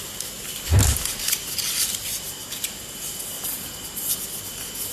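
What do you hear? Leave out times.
A sheet of printer paper being folded and creased by hand into a paper airplane.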